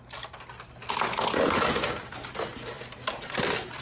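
Irregular sharp clicks and knocks of hand tools, such as pliers and wire cutters, being worked and set down on a table as wiring is done against the clock.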